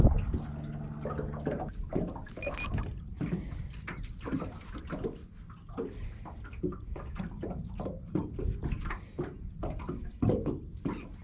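Small waves lapping and knocking irregularly against a small boat's hull, over a low rumble. A steady low motor hum, likely the bow-mounted electric trolling motor, runs for about the first two seconds and then stops.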